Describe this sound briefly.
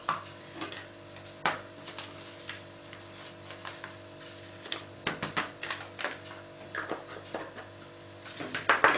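Paper and small craft supplies being handled on a cutting mat.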